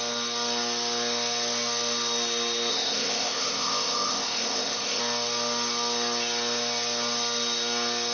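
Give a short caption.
Belt grinder running steadily, its motor humming under the constant hiss of the abrasive belt as a knife's maple handle is shaped against it.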